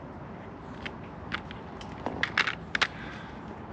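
Plastic spool of braided leader line being handled while line is pulled off it: a scattering of short crackles and clicks, most of them between one and three seconds in.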